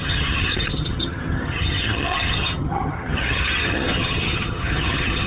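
Daiwa N'Zon feeder spinning reel whirring as it is worked while playing a hooked fish, its gears and rotor running with a short break about three seconds in.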